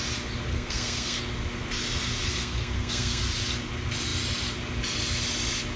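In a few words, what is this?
aerosol spray can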